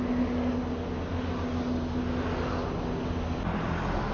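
Street traffic: vehicle engines running nearby, with a steady low hum that ends about three and a half seconds in.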